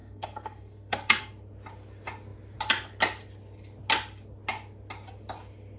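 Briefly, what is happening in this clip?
Wooden spoon knocking and scraping against a crème fraîche tub and the rim of a frying pan as the cream is spooned into the pan.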